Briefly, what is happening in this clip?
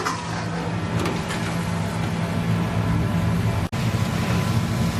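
Steady low hum of commercial kitchen equipment, with scattered clinks and scrapes of metal tongs and fry baskets against stainless steel as fries are moved.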